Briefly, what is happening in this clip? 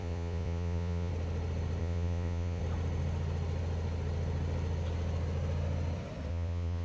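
2002 Komatsu D65PX-12 crawler bulldozer's diesel engine running steadily as the machine drives and turns on its tracks.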